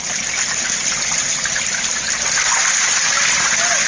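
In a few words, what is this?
fish splashing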